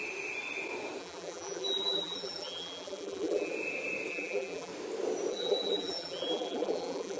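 Small songbirds calling: a clear whistled note held for under a second, repeated a few times, with shorter high chirps in between. A faint low rushing sound swells and fades underneath.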